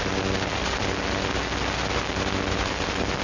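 Steady hiss with a low, even hum underneath; no distinct sounds stand out.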